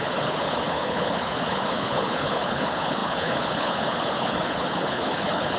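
Rocky creek running high after days of rain, its rapids rushing over boulders in a steady, even rush of water.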